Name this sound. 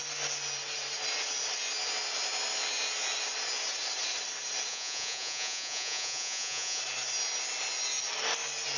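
angle grinder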